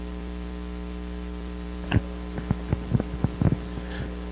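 Steady electrical mains hum in the audio feed. About two seconds in, a quick cluster of sharp knocks and clicks comes in and stops before the four-second mark.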